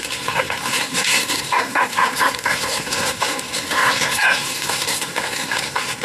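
Eleven-day-old cocker spaniel puppies squeaking while they nurse: a quick run of about five short high squeaks, then two or three more, falling in pitch, a couple of seconds later.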